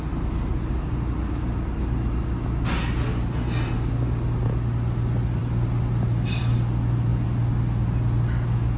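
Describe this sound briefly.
Steady low machinery hum, an unbroken drone throughout. A few faint light taps come from a hand-held mesh sieve being tapped to dust sugar over the buns.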